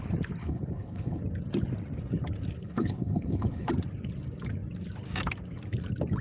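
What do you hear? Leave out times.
Small boat drifting on choppy water.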